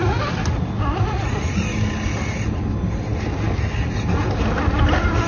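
Small electric motors and geared drivetrains of RC rock crawlers whining and buzzing as the trucks creep up a boulder. The whine wavers in pitch as the throttle changes.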